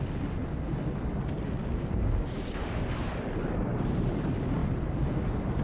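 Strong storm wind buffeting the microphone: a loud, continuous low rumble with no breaks.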